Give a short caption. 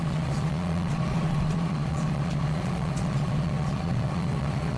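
Steady drone inside the passenger saloon of a CAF Class 3000 diesel multiple unit standing at a platform, mostly from the air conditioning, with the idling diesel engine beneath it. It holds one low, even pitch.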